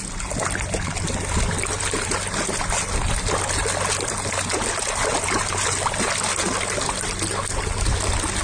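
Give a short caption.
Homemade airlift (mammoth) pump in a pond: air bubbles gurgle up the submerged drain pipe with a wavering tone that rises in pitch.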